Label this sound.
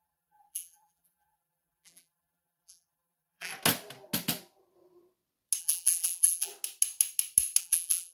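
lock pins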